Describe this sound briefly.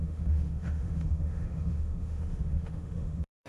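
Wind buffeting the camera's microphone.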